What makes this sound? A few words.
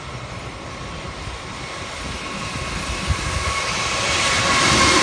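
freight train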